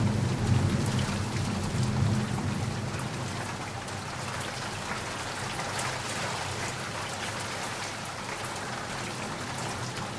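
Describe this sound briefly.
Heavy rain falling steadily.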